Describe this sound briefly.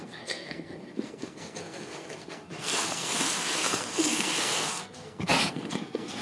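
A person making breathy hissing and chuffing sounds with the mouth, imitating a steam locomotive working hard up a grade.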